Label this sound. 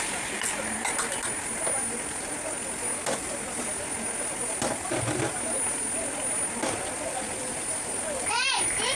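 cooking pot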